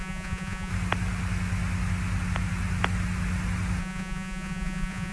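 Steady hiss and hum of the Apollo 17 air-to-ground radio link between transmissions, with three faint clicks in the middle.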